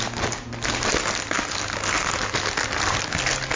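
Packaging wrap crinkling and rustling as it is pulled off the legs of a C-stand that was just cut open, with many small irregular crackles.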